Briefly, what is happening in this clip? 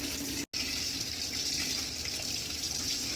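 Water running steadily into a top-loading washing machine drum as it fills, broken by several abrupt cuts between clips.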